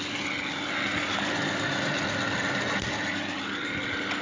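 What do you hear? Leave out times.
Ridgid drain-cleaning machine running, feeding its steel spiral cable through a drain pipe to clear a clog. The cable scrapes and rattles.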